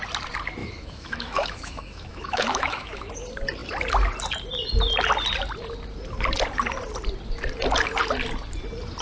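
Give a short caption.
Kayak paddle strokes.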